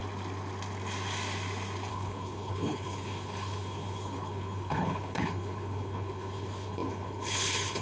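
Hot water poured from a jug into a stainless steel pot of chicken stew, a soft splashing about a second in, then two sharp knocks of a plastic slotted spoon against the pot about five seconds in and a short hiss of stirring near the end, over a steady low hum.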